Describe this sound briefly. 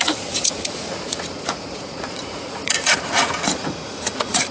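Steel tape measure pulled out and laid along a fish, the metal blade clicking and rattling as it is handled.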